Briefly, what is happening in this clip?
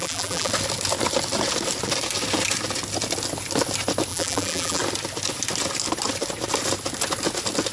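A flock of ducks feeding, bills pattering and clicking at the food on the ground.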